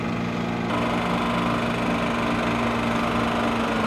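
Small outboard motor running steadily, getting louder about a second in.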